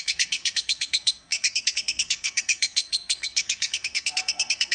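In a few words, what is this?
lovebird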